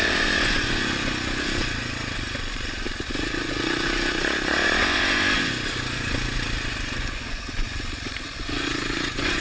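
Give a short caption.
Dirt bike engine running and revving up and down while ridden over a rough off-road track, with scattered knocks and clatter from the bike over bumps.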